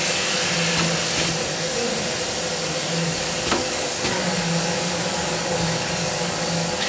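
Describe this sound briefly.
Pronto end papering machine running: a steady mechanical hum and clatter with a low, cycling rattle, and spells of hissing air from its pneumatic cylinders.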